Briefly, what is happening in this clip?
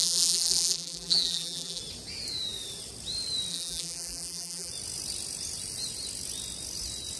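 A chorus of insects buzzing in a steady high pitch. It drops away and comes back a few times.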